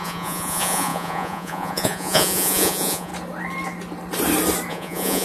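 Table eating sounds: chopsticks and spoons clinking against bowls and a pot, with a couple of sharp clinks about two seconds in, and noodles being slurped.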